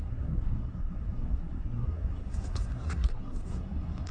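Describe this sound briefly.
Car driving slowly: a steady low rumble of engine and road noise heard from inside the cabin.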